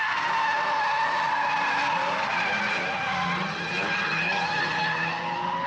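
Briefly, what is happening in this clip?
BMW E36 328 drifting: its tyres squeal through two long slides.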